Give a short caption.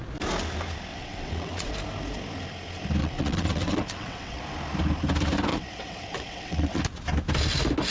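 Cordless drill-driver running in about a dozen short bursts with a high motor whine, driving screws into MDF drawer fronts. Before that, a few brief rattles and knocks.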